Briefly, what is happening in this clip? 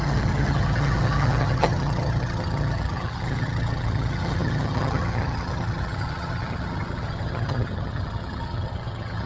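Kubota GL 301 compact tractor's diesel engine running while its front loader works snow, its note rising and falling with the load.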